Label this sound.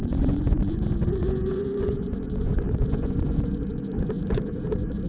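electric motor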